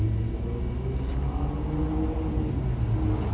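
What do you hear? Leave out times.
Electric power awning on an Airstream travel trailer retracting.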